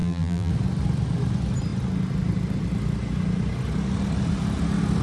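Busy road traffic, mostly motorcycle engines running close by, heard from a bicycle riding in the flow. It is a steady, loud low rumble with no distinct single event.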